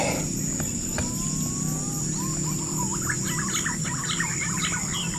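Punai (green pigeon) whistling calls: a drawn-out whistle about half a second in, then a run of short rising and falling whistles, over a steady high insect drone.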